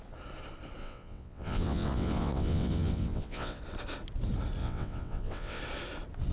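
A person breathing hard in heavy puffs that blow on the microphone; the longest puff comes about one and a half seconds in, with shorter ones later.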